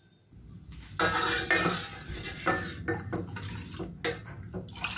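Metal ladle stirring milk in a metal cooking pot. It clinks and scrapes against the pot's sides and bottom in a string of knocks that begins about a second in.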